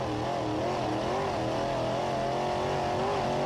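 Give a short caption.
Dirt late model race car's 602 crate V8 running hard at speed, heard from inside the car.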